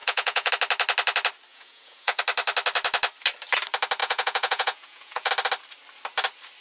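Hand hammer striking a red-hot steel blade on an anvil in quick runs of light blows, about ten a second, then a few single blows near the end: forging the blade.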